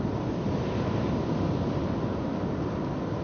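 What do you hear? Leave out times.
Sea surf breaking on a sandy beach, with wind buffeting the microphone: a steady rushing noise.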